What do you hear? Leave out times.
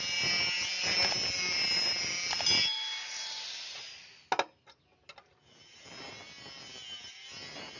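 Electric angle grinder with an abrasive disc grinding a steel knife blade.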